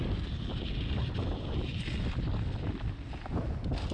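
Heavy wind buffeting on the microphone of a chest-mounted action camera as a mountain bike rolls along a dirt trail, with scattered small ticks and rattles from the tyres and bike over the rough ground.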